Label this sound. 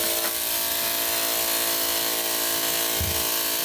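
hair clippers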